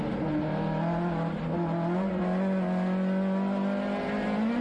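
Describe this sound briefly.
Škoda 130 LR rally car's rear-mounted four-cylinder engine running hard at high revs, heard from inside the cabin.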